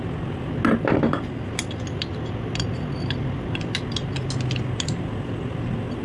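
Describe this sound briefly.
Small clicks and taps of a finned aluminium heatsink knocking against a power supply circuit board as it is handled and test-fitted over the regulators.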